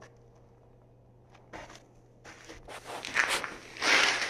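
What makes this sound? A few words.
footsteps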